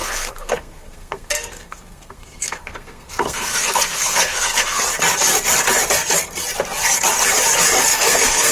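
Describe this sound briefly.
Steel wire brush scrubbing a steel shovel blade under liquid in a plastic basin, scouring off rust in fast back-and-forth strokes with a wet, gritty rasp.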